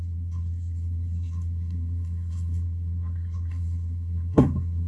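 Steady low electrical hum, with faint scattered clicks and taps of pocket knives and their case being handled. A brief vocal sound about four and a half seconds in.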